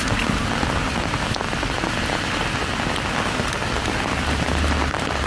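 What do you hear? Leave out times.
Light rain falling steadily, with many sharp drops ticking on an umbrella overhead.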